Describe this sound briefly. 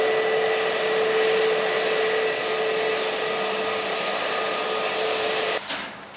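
Airbus A320neo jet engines whining at idle, heard close up: a loud, steady high-pitched whine over a rushing hiss.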